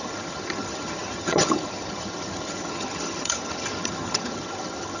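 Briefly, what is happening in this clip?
Hard plastic clicks from handling a Sony action camera's clear waterproof housing.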